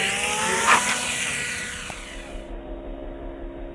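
RC Sky Surfer foam plane's electric motor and propeller whining as it passes low and close, the pitch falling slightly as it goes by, with a sharp knock about a second in at its loudest. Later a fainter, steady hum.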